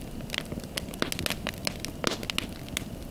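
Wood campfire crackling, with irregular sharp pops over a faint hiss of burning.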